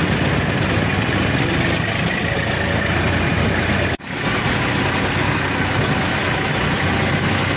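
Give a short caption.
Diesel tractor engine running steadily, heard from on board the tractor and its trailer.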